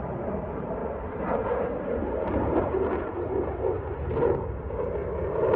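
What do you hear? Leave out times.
Eurofighter Typhoon's twin Eurojet EJ200 turbofan engines.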